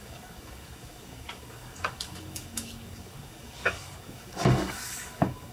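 A spoon tapping and scraping against a ceramic bowl in a few light clicks, with one sharper clink about four and a half seconds in and another just after.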